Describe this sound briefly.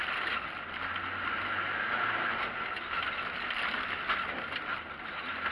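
Off-road 4x4's engine running as it is driven along a rough dirt track, heard from inside the cab, its pitch slowly rising and falling with the throttle. A steady noise of tyres and rattling over the dirt sits on top of it.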